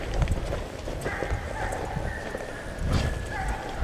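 Footsteps of a person walking along a muddy woods trail, with hounds baying in the distance: long held calls start about half a second in.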